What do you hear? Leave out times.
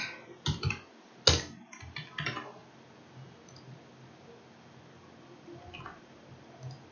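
Computer keyboard being typed on, with irregular keystrokes and clicks in scattered bursts and short pauses between them.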